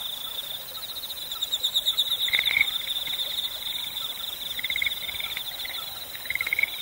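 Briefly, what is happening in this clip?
Insects trilling steadily in a high, pulsing chorus.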